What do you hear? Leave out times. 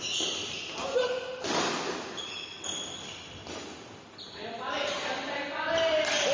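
Badminton doubles rally: sharp cracks of rackets hitting the shuttlecock and short squeaks of shoes on the wooden court, ringing in a large hall.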